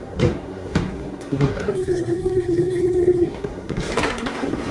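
Light knocks and clicks of items being handled and packed into a soft-sided lunch bag, with a steady hum for about a second and a half in the middle.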